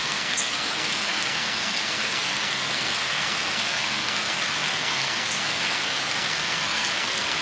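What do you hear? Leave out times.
Heavy rain pouring steadily, a dense even hiss, with a few sharp ticks of drops striking something close by.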